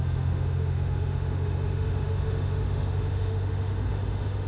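1988 Porsche 911 Turbo's air-cooled flat-six engine heard from inside the cabin while driving, a steady low drone at an even speed, with road noise.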